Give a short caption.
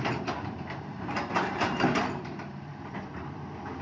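CAT 320C excavator with a Mercedes-Benz 366 inline-six diesel running steadily under digging load. Repeated sharp clanks and knocks of the steel bucket striking and scraping rock come at irregular intervals throughout.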